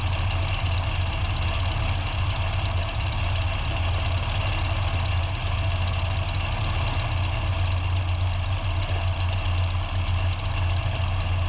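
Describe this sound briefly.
Light airplane's piston engine running steadily at low power during the landing rollout, a continuous low drone.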